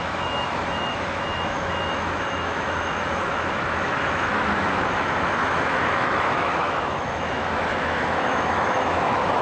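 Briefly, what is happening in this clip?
Construction-site machinery noise with a warning beeper pulsing evenly at a high pitch.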